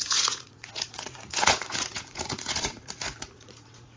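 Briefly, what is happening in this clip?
Foil wrapper of a Disney Lorcana trading-card booster pack being torn open and peeled back.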